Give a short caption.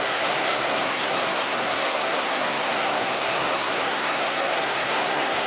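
Rushing water of a rocky stream's small waterfall and cascades, a loud, steady, unbroken rush.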